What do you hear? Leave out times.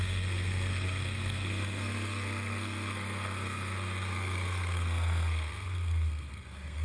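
Paramotor engine and propeller running steadily in flight. The pitch sags and recovers a few times as the throttle changes.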